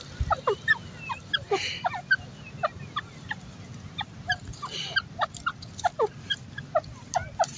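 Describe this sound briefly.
Grey francolin giving many faint, short chirping and clucking notes, scattered irregularly, with a few soft clicks among them.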